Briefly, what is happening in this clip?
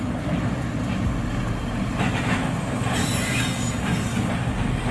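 Karakoram Express passenger train pulling slowly into a station: the coaches rumble past, their wheels knocking over rail joints at uneven intervals. Several bursts of high wheel squeal come through.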